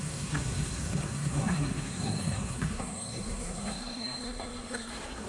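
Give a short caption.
Queensland Railways C17-class steam locomotive No. 974 and its wooden carriages rolling slowly past at close range, wheels knocking over rail joints with a low rumble.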